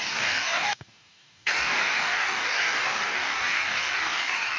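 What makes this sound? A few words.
audience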